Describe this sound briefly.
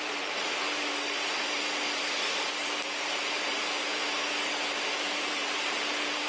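Industrial beam saw running, with a bottom-mounted sawing unit that has an 11 kW motor and a scoring blade. It makes a steady, loud machine noise with a steady hum underneath, and no breaks.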